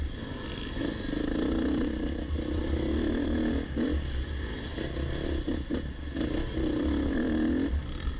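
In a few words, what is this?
dirt bike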